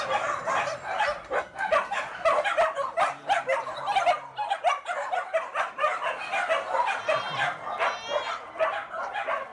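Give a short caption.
Many dogs barking and yipping at once in shelter kennels, a dense, continuous chorus of overlapping barks.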